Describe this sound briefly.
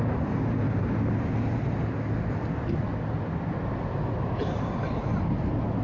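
Road traffic passing on a wet street, a steady rumble of vehicles and tyres with a low hum underneath.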